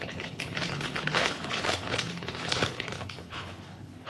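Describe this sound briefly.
Crinkling of a small Doritos bag as a hand rummages in it, mixed with the crunch of tortilla chips being chewed.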